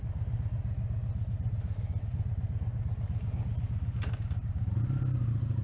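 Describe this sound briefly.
1985 Honda V65 Sabre's 1100cc V4 engine running at low revs.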